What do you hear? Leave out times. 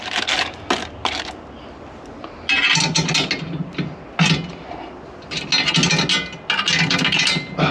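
Irregular metallic clinks and clanks of bed-rack parts and bolts being handled and fitted, coming in scattered clusters with short pauses between them.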